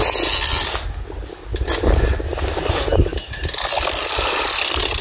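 Fishing reel being cranked in while a paddlefish is fought, its gears and drag ticking.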